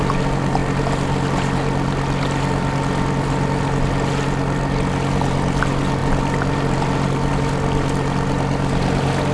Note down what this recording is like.
Dźwięk nagrany podczas Rejsu w ramach projektu : "Dźwiękohistorie. Badania nad pamięcią dźwiękową Kaszubów".